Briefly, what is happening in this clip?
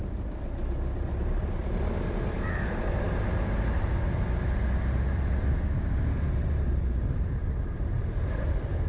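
Steady low rumble of a car driving: engine and road noise.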